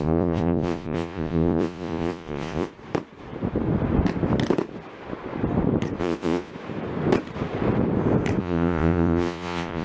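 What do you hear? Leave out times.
Fireworks display.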